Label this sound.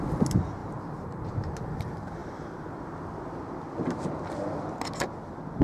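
ambient noise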